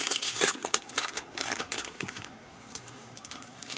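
Clear plastic trading-card pack wrapper crinkling and crackling as it is torn open and handled, rapid and busy for about two and a half seconds, then only a few light clicks as the cards are handled on the mat.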